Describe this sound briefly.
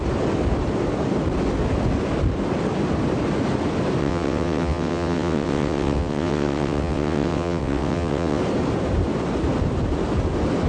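A steady rushing noise, even in level, with no distinct tones or separate knocks.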